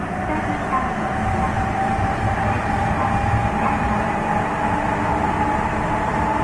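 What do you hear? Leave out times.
Interior running sound of a Sapporo Municipal Subway 9000 series train: a steady motor whine rises slowly in pitch as the train gains speed, over the low running noise of its rubber tyres.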